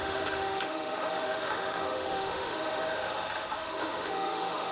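A train horn sounds one long steady chord-like blast, fading near the end. Under it, food sizzles in a cast-iron grill pan and metal tongs click a few times against the pan.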